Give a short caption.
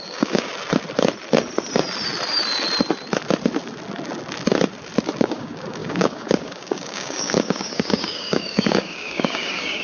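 Fireworks display: a rapid, irregular string of bangs and crackles, threaded with many short falling whistles from whistling fireworks.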